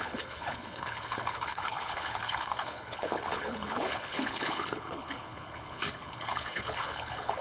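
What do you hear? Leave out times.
Shallow pool water splashing and sloshing as a small Scottish terrier wades and plays with a ball.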